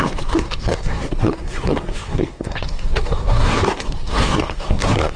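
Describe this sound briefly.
Close-up crunching and chewing of soft, powdery and slushy reshaped shaved ice, many quick crackling crunches throughout, with gloved fingers scraping and crumbling the ice block.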